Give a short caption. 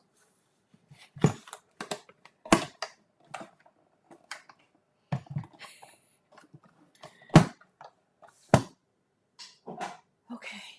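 Plastic cutting plates and the fold-out platform of a Stampin' Cut & Emboss die-cutting machine being handled and set down: a string of separate sharp knocks and clicks, with paper rustling between them.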